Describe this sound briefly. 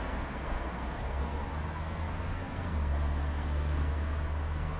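Road traffic noise.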